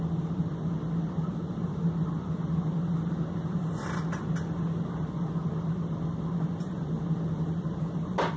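Steady low mechanical hum of a fan-like appliance in a small room. A short rustle comes about three and a half seconds in, and a single sharp knock about eight seconds in.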